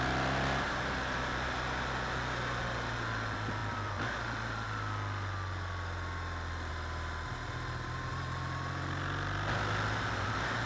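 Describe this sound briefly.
BMW R 1200 GS air/oil-cooled boxer twin running under way.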